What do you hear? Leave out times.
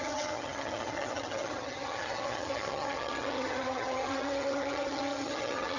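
MotoGP racing motorcycles running on the circuit: a steady drone of several overlapping engine notes that slowly shift in pitch.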